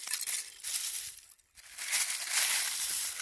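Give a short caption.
A pile of long, needle-shaped ice crystals tinkling and crunching, like shards of glass, as a hand scoops and stirs through them. A dense run of tiny clinks that breaks off briefly a few times.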